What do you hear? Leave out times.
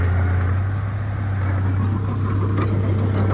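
Komatsu crawler bulldozer's diesel engine running steadily under load as it pushes dirt and rock, with scattered clanks from its tracks and the rocks.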